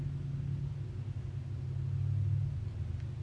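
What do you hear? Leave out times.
A low, steady rumble or hum, swelling and easing.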